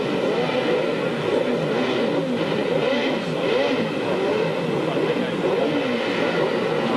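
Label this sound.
motorcycle engine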